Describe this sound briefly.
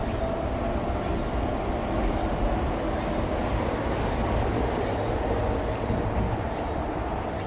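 Meitetsu 3500 series electric train pulling away from a station platform. Its motors whine in tones that climb slowly in pitch as it picks up speed, over a steady rumble of running gear and faint wheel clicks on the rails.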